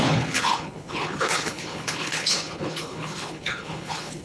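Light rustling and crackling of fresh cilantro and a crusty French baguette being handled as the sandwich is filled. There is a short vocal sound at the start and a brief high squeak near the end.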